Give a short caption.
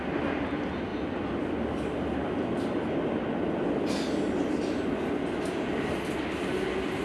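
Madrid Metro Line 12 train running between stations: a steady, even rumble of wheels on rail.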